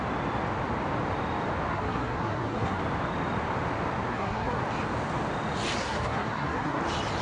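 A steady rushing background noise, with a few brief high hissing sounds about five and a half and seven seconds in.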